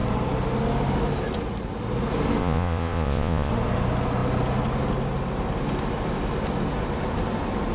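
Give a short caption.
1964 Corvette roadster's 327 V8 running under way, heard from the driver's seat with road noise.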